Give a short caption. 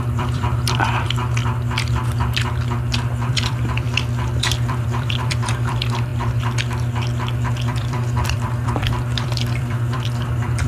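Close-up eating sounds of several people chewing grilled barbecue skewers and rice eaten by hand, with wet mouth noises and scattered sharp clicks and taps, over a steady low hum.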